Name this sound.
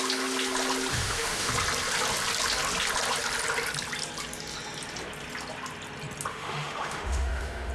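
water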